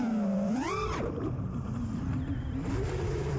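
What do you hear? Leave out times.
FPV racing drone's brushless motors and propellers whining, heard from its onboard camera. The pitch swoops up and down with the throttle, with several sharp rising punches.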